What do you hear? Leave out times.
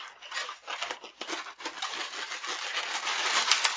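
Inflated latex modelling balloons (260s) rubbing against each other and against the hands as a balloon monkey is turned and its parts pressed into place.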